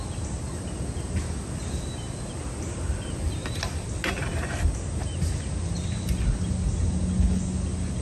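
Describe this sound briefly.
BMX bike tyres rolling and scuffing on concrete during flatland tricks.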